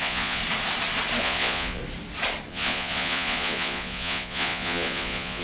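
A steady crackling hiss, dropping out briefly about two seconds in and again near the end.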